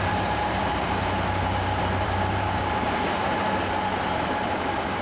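Class 67 diesel locomotive's EMD 710 V12 two-stroke engine working under power as it pulls away: a steady low drone with a whine above it. The drone thins about halfway through and the sound grows fainter toward the end as the locomotive draws away.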